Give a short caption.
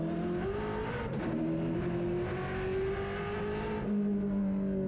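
Holden Torana touring car's V8 engine at racing speed, heard from inside the cockpit. It rises in pitch through the gears with sudden drops at each upshift.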